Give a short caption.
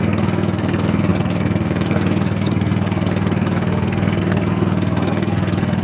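Small gasoline engine of an outrigger pump boat (bangka) running steadily.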